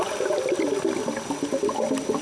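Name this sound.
water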